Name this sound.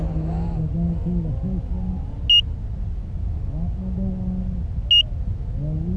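drone beeper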